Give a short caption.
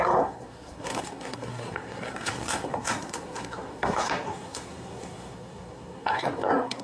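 Wood chisel chopping and paring waste out of a dovetail socket in a hardwood board.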